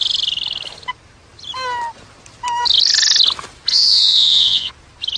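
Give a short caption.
A trapped male golden eagle calling while it is held and handled.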